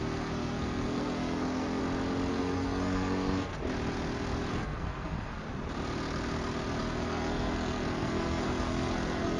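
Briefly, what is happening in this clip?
2001 Aprilia Pegaso 650's single-cylinder engine pulling under hard acceleration.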